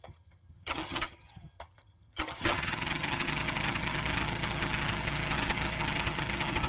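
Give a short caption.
196cc single-cylinder four-stroke kart engine, a Honda GX200-type clone with a lightened flywheel and stock muffler, being started: several short cranking bursts with gaps.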